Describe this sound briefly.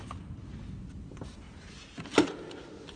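Metal hand tools at work in a car's engine bay: sockets and a ratchet wrench clinking and clicking. A few sharp knocks are spread through it.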